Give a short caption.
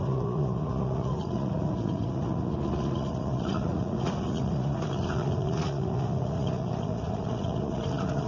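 Inside a NABI 45C-LFW transit bus under way.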